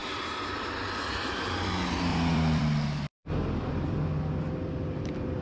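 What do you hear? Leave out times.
Crop-dusting airplane passing low over a cornfield.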